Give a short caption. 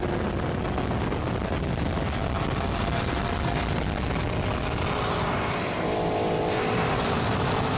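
Car engine pulling hard at full throttle, its note climbing slowly and steadily through a long gear, under heavy wind and road noise at speed.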